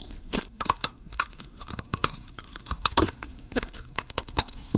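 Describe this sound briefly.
Rock candy, sugar crystals on a wooden stick, being bitten and chewed close to the microphone: irregular sharp crunches and crackles.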